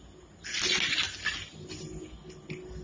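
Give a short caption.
Scattered clinks and knocks of a steel mixer jar and spoon being handled as a lump of frozen milk goes into the papaya paste.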